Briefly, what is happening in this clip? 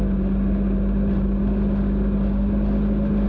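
Engine of an off-road vehicle running at a steady speed along a sandy trail.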